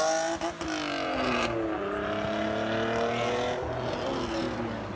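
Acura NSX's V6 accelerating hard away, its pitch climbing through the gears with quick upshifts about 0.7 s and 2 s in, then fading as the car drives off.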